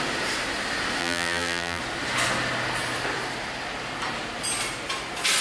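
TIG welding arc with argon shielding gas burning steadily on a pipe joint: a continuous hiss over a low steady electrical hum, with a short louder hiss near the end.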